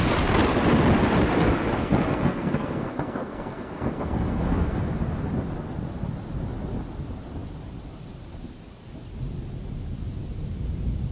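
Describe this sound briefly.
Thunder from a close lightning strike.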